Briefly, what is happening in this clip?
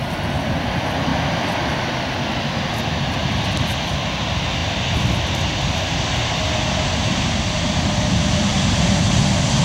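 Jet engines of an Airbus A340-300 airliner running during its landing rollout, a continuous rushing roar that grows steadily louder as the four-engined jet rolls past.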